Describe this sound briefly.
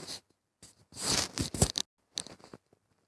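Rustling, scraping noise in several bursts.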